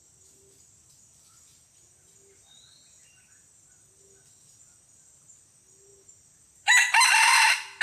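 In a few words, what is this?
rooster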